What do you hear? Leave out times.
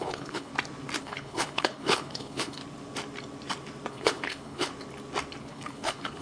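Close-miked eating sounds.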